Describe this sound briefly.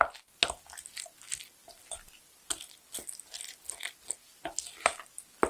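Wooden spoon stirring raw eggs into cooked rice in a stainless steel bowl: irregular wet squishes and taps of the spoon against the bowl.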